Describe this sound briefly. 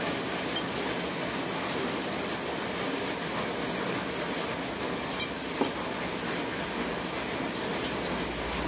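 A steady, even rushing noise throughout.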